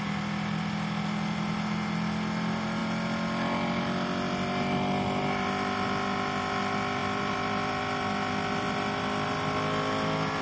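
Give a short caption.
Motorcycle engine running steadily while cruising at highway speed, with wind and road noise.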